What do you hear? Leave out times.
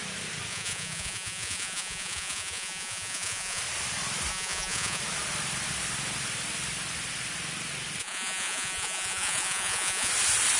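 Steady hiss of water on a flooded street: car tyres swishing through shallow floodwater.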